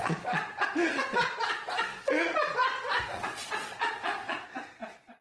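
A man laughing helplessly in a rapid run of short, breathy bursts, with his face buried in his arms. The laughter cuts off suddenly near the end.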